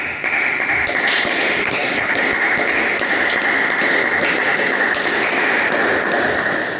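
Audience applause: many hands clapping together. It starts suddenly, holds steady, then thins out and stops about a second before the end.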